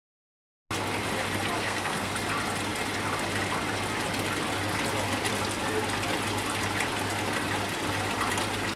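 Water gushing and bubbling in an aerated koi tank, a steady rush with a low hum under it, starting after about a second of silence. A woman's voice takes over near the end.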